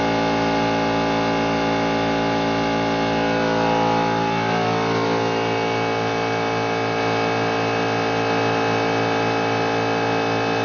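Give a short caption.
Philips Assembleon CSM 60V pick-and-place machine powered up, giving a steady hum and whir made of many held tones, a few of which shift briefly in pitch now and then.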